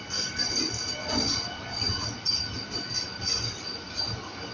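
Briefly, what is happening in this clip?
Vande Bharat Express (Train 18) electric multiple unit rolling slowly alongside the platform as it arrives. Its wheels give irregular clicks and knocks over the rail joints, under a thin, steady high squeal.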